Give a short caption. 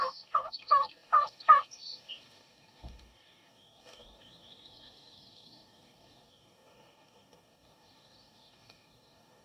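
Wild turkey calling: a run of about ten loud, evenly spaced yelps.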